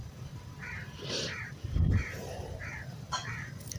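A crow cawing in a run of short, repeated calls, fairly faint, with one dull low thump about halfway through.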